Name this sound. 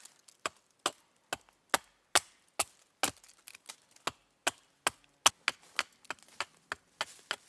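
hatchet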